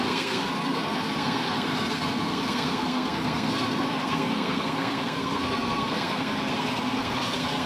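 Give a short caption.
Engine-driven concrete mixer running steadily with its drum turning, its small stationary engine making a continuous even drone, with a few faint knocks.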